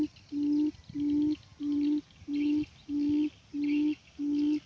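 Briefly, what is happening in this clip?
Buttonquail's low hooting call, the lure for the trap.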